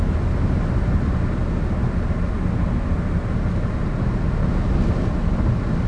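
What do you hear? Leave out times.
Steady low rumble of a car driving along a road, heard from inside the cabin: an even mix of engine and road noise with no distinct tone.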